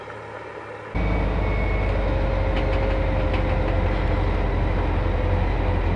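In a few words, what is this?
truck engine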